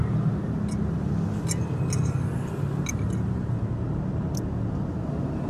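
Steady rumble of road traffic, with a few light clinks of a metal spoon and fork against a ceramic plate between about one and four and a half seconds in.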